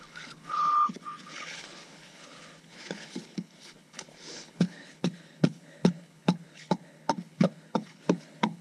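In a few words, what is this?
power saw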